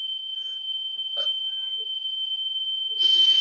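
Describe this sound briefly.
A high-pitched steady ringing tone that swells louder and louder, the 'annoying ringing' laid over the whole video.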